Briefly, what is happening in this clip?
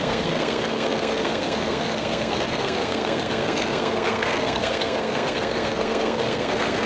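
2008 Yamaha R6's inline-four engine at a steady highway cruise, its hum holding one pitch, under heavy wind rush over a helmet-mounted camera's microphone.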